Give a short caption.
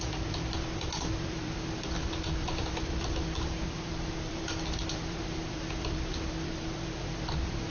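Typing on a computer keyboard: several short runs of keystroke clicks with pauses between them. A faint steady low hum runs underneath.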